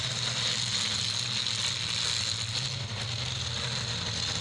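Engines of several demolition derby cars running together in the arena, a steady low rumble with no distinct crash.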